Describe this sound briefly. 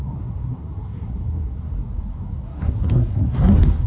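Steady low rumble of road and engine noise heard from inside a moving car's cabin.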